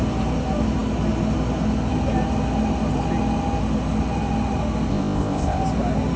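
Epilog laser cutter running while cutting, a steady hum with a rush of air from its exhaust and air-assist fans.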